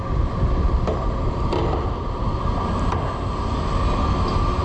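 Panama Canal electric towing locomotive running on its rail track beside the ship in the lock: a steady tone over a heavy low rumble.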